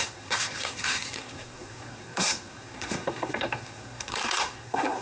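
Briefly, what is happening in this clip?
Paper shipping label and mailer being handled at a desk: irregular light clicks, taps and paper noises.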